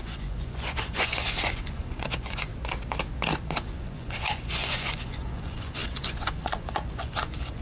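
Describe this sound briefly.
Scattered light taps, clicks and rustles of craft materials being handled and worked at a table.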